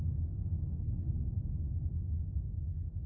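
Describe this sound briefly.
Car driving slowly: a steady low rumble of engine and tyres heard from inside the cabin.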